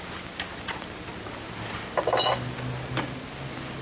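A set of keys being picked up and handled, giving a few light metallic clicks and clinks, with the loudest cluster of clinks about halfway through.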